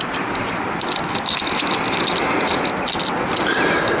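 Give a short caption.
Light clicks and ticks of small metal parts being handled as clamp screws are threaded in by hand on a motorcycle's brake master cylinder clamp and heated-grip controller bracket.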